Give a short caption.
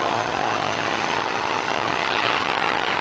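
Dornier 328 turboprop engines and propellers running during a landing.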